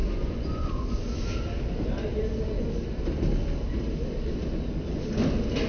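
Steady low rumble of background noise, with faint voices in the distance.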